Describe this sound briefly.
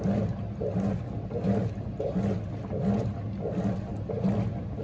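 GE Imagination 10 kg top-loading washing machine in the wash stage of its quick cycle, its motor driving the agitator back and forth in a steady rhythm. Low water sloshes and churns with each stroke, over a continuous motor hum.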